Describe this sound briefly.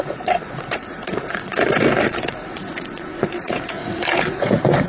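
Hands handling a plastic calculator and scrubbing its back with the rough side of a soapy sponge: irregular scratching, rubbing and small clicks.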